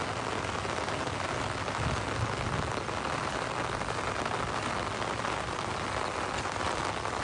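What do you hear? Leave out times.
Heavy rain falling steadily on standing floodwater: a dense, even hiss.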